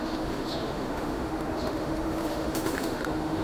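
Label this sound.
bird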